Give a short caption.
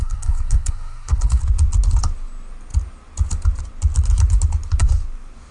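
Typing on a computer keyboard: quick bursts of keystrokes with short pauses between them.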